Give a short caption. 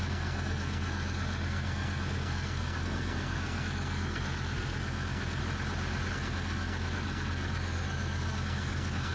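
Motor boat's engine running steadily at low speed as the boat makes way, an even deep drone that does not change.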